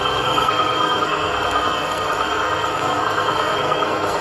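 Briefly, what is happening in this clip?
Vertical slow (masticating) juicer running steadily with a whine, crushing watermelon.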